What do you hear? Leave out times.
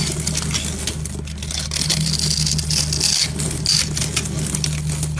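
A utility knife blade cuts and scrapes through a dry bar of soap, making crisp scratchy crunching as small cubes crumble off. The crunching comes in stretches broken by short pauses.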